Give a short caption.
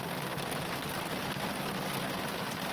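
Steady rain pattering: an even hiss made up of many small drop ticks.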